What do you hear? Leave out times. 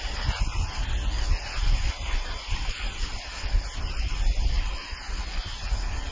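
Ryobi 1600 psi electric pressure washer's turbo-nozzle water jet hissing steadily as it blasts moss off asphalt roof shingles, over a gusty low rumble of wind on the microphone.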